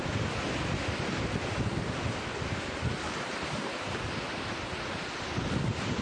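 Wind buffeting the microphone over the steady wash of small waves breaking on a beach, with a heavy low rumble.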